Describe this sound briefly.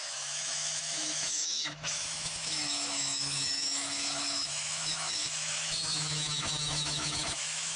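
Angle grinder with a thin cutting disc cutting into a rusty steel axe head: a steady motor hum under a harsh grinding hiss.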